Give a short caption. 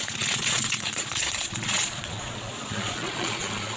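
Clear plastic bag crinkling and crackling as it is handled and opened by hand.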